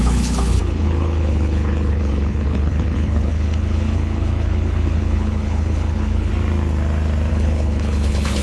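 Off-road buggy engine running at a steady, even speed while the buggy crawls along a rough forest track, heard close up.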